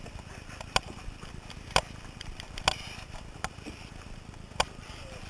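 Four-person racing canoe being paddled hard: sharp knocks about once half a second in time with the paddle strokes, over a steady low rumble of wind and water.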